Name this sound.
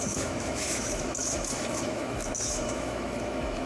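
fish salting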